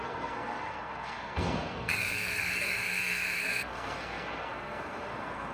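Ice rink's electric buzzer sounding one loud, steady tone for nearly two seconds, starting about two seconds in. Just before it comes a sharp thump, and steady rink noise from skating play runs underneath.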